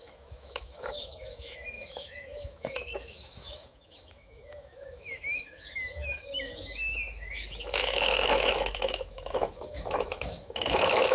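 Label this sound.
toy lawnmower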